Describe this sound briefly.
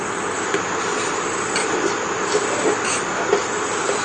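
A steady hiss, with a few faint clinks and scrapes of a metal ladle stirring rice and milk in a steel pot.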